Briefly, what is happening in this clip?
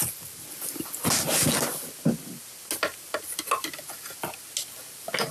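Clear plastic cutting plate and die being handled and set down on a mini die-cutting machine's platform.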